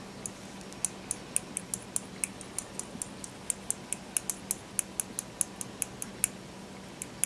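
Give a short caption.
A thin glass stirring rod ticking against the inside of a small glass beaker as a green-tinted mix is stirred.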